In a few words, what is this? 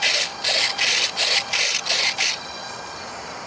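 servo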